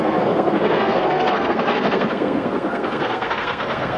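Helicopter rotors and engine running steadily as the helicopter, its tail caught in its lifting cable, goes out of control beside a church spire.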